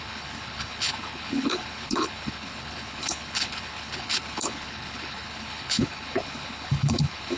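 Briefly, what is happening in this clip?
Computer mouse clicking: irregular single and paired clicks spread through.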